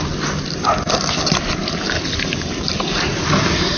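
Steady high-pitched insect chorus, with a few faint clicks over it.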